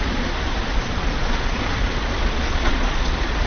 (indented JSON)
{
  "title": "cologne, rain in the backyard",
  "description": "rain on a plastic roof, child and mother nearby in the corridor. recorded june 5, 2008. - project: \"hasenbrot - a private sound diary\"",
  "latitude": "50.92",
  "longitude": "6.96",
  "altitude": "57",
  "timezone": "GMT+1"
}